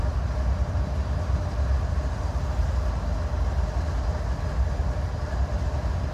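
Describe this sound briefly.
CSX 879, a GE diesel-electric locomotive, running close by: a steady low engine rumble with a thin steady whine above it.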